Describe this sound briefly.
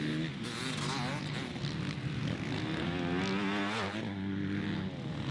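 Several motocross bikes racing over a dirt track, their engines revving up and down in pitch again and again, with more than one bike heard at once as they come close and pass.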